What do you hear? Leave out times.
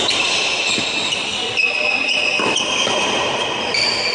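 Tennis balls struck hard by rackets in a doubles rally, each hit a sharp crack, among many high squeaks of tennis shoes on the hard court, echoing in a large indoor hall.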